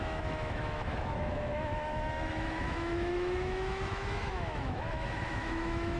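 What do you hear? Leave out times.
Suzuki GSX-R 600 SRAD inline-four engine and exhaust under way.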